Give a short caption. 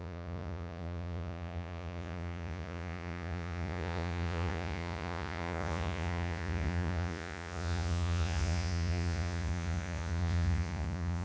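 Street traffic.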